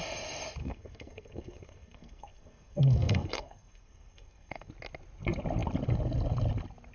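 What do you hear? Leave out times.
Scuba diver breathing through a regulator underwater: a hiss of each inhalation alternates with a louder low rumble of exhaled bubbles, about five breaths in all.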